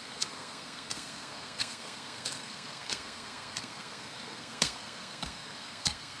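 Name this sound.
hoe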